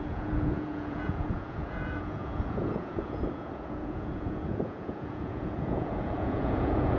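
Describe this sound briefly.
Boeing 767-300 freighter landing.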